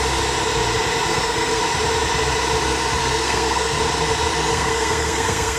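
SuperFlow flow bench running at its test pressure of about 28 inches of water, its motors pulling air through a CNC-ported cylinder head's intake port at about 370 CFM. A loud, steady rush of air with a constant whine underneath.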